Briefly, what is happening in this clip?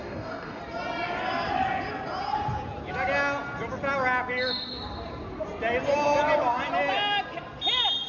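Shouting voices echoing in a school gym during a wrestling match.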